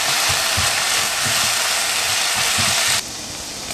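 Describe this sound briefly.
Ground pork, onion and carrot sizzling in a frying pan while a spatula stirs and scrapes, with scattered light knocks against the pan. The sizzle jumps louder or quieter suddenly a few times.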